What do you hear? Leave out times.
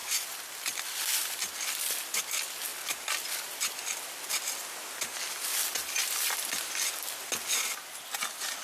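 A flat metal digging blade striking and scraping into soil, digging a hole to unearth wild potatoes.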